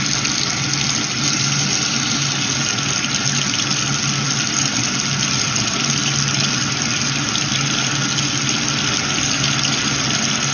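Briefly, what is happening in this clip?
A thin jet of water from a small tube spraying onto a soap-foamed plastic toy car and splashing into a shallow tub of water below, steady throughout, with a steady low hum underneath.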